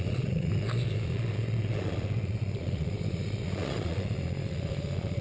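An ATV engine idling close by, with a short rise in revs about half a second in before settling back to a steady idle.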